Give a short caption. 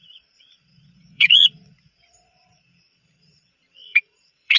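Bulbul chirping at the nest.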